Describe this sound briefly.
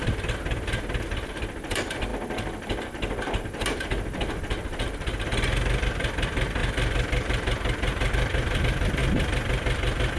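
1974 International 574 tractor's four-cylinder diesel engine running just after a cold start, idling with a rhythmic firing pulse and scattered sharp clicks.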